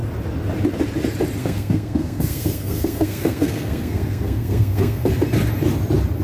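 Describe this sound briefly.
Norfolk Southern freight train cars rolling past in a steady stream, wheels clattering in rapid clickety-clack over the rail joints.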